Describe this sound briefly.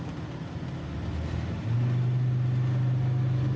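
Old car's engine and tyres on a wet road, heard from inside the cabin while driving: a steady low engine drone that fades and returns several times over a constant rumble and hiss.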